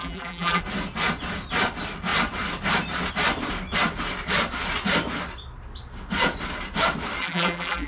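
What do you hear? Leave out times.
Handsaw cutting through a 2x4 with steady back-and-forth strokes. A few short starting strokes open the cut.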